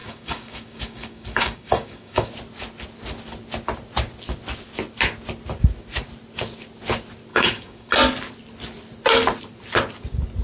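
A spatula chopping and scraping a cooked ground-turkey patty in a pan, making irregular clicks and taps, with a few louder knocks in the second half.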